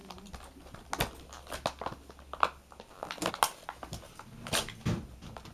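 Plastic and cardboard toy packaging being handled while twist ties are undone: irregular crinkling rustles and sharp clicks, the loudest about two and a half and three and a half seconds in.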